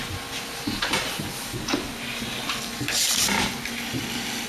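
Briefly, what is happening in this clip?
Gerbils scrabbling in shredded-paper and cardboard bedding: scattered sharp clicks and short rustles.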